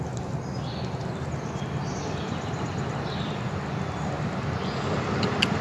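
Steady outdoor background noise, with a quick run of short, sharp high chirps about five and a half seconds in.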